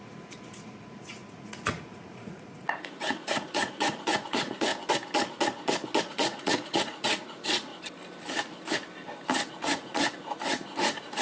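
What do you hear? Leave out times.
Onion being cut with a chef's knife on a wooden end-grain cutting board. First come scattered knocks and rubbing as the onion is peeled and halved.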